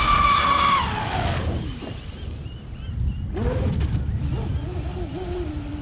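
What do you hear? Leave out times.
The brushless electric motor of a Mystic 138 RC speed boat running on a 7S battery (ZTW controller, TP motor) whines at full throttle on a speed run.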